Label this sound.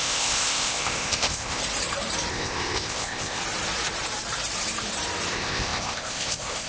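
sewing machine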